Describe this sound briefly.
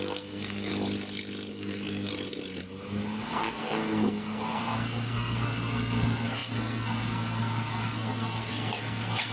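An engine running steadily.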